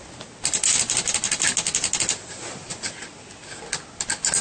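Metal parts of a Kayfun clone atomizer being unscrewed by hand to take off the chimney: a fast, even run of small metal clicks, about fifteen a second, for under two seconds, then a few separate clicks near the end.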